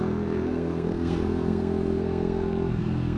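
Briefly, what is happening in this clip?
Suzuki GSX-R150 single-cylinder engine running through a WRX GP5 K1 aftermarket full-system exhaust while riding.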